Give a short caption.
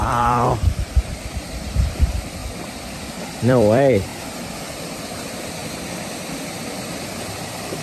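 Steady rush of a small desert waterfall and creek, growing a little louder as it is approached.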